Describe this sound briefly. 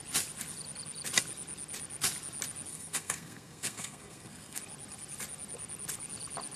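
Metal garden rake and hoe working dry, stony soil.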